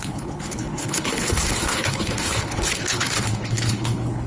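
Paper wrapping rustling and crinkling as a rolled poster is unwrapped by hand. The crinkling is densest from about half a second in, eases off, then comes back briefly near the end.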